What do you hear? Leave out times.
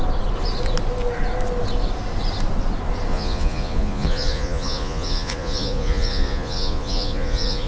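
Small birds chirping and singing, with a steady low rumble underneath and a few faint clicks.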